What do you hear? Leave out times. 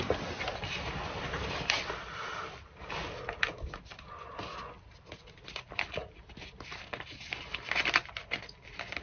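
A sealed plastic amenity packet being handled, torn open and crumpled, with irregular rustling and sharp crackles.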